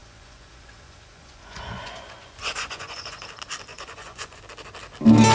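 A feather quill scratching on paper in short, irregular strokes, then an acoustic guitar strikes up loudly about five seconds in.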